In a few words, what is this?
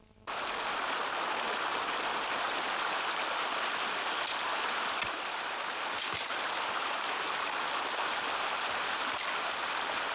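stream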